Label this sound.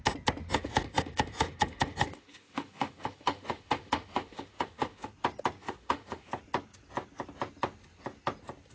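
knife chopping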